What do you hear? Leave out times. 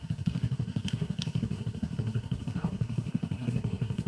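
Backpack electrofishing inverter (strum ikan) running: a low, fast, even pulsing buzz as current is sent through the poles into the water, with a few sharp clicks over it.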